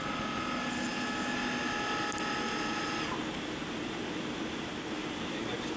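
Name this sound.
CNC lathe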